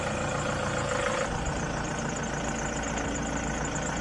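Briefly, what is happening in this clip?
Diesel engine of a tracked paddy combine harvester running steadily as the machine creeps along a trailer bed.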